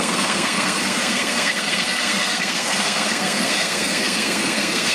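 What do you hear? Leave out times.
Airbus EC130 B4 single-turbine helicopter with its Fenestron tail rotor, running steadily as it comes in and hovers low over the pad to land.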